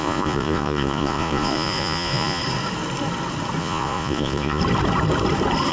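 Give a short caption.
Scuba diver's regulator breathing heard underwater.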